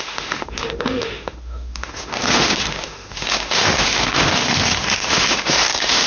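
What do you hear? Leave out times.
Grey plastic courier mailer bag being handled, crinkled and torn open by hand, making irregular crackling and rustling with sharp crackles and a couple of short pauses.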